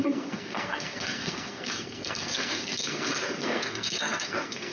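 Husky vocalizing while it tugs at a chew toy, with a low sound at the start and sharp knocks and clicks scattered throughout.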